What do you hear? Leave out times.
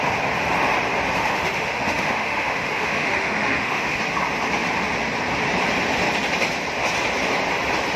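Passenger train running at speed, heard from on board: a steady rumble and rush of track and wind noise, with two sharp clicks from the wheels over the rails.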